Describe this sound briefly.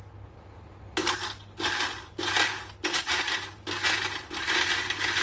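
A glass-jar countertop blender being loaded, with knocks and clinks over a steady low hum.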